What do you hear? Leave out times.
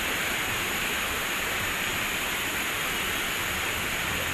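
Steady high hiss of jungle ambience.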